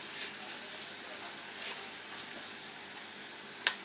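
Coconut oil tempering (mustard seeds, shallot, red chilli, curry leaves) sizzling steadily in an aluminium kadai as grated coconut is sprinkled in. Two sharp ticks break the hiss, the second and louder one shortly before the end.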